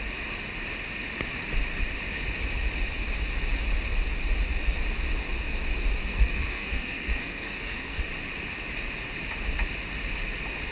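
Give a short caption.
Steady rush of whitewater rapids, with occasional low thumps.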